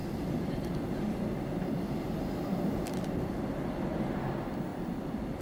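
Seoul Metro Line 4 subway train running between stations, heard inside the carriage as a steady low rumble, with a couple of faint clicks.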